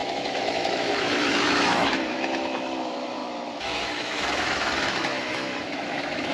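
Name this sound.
motorcycle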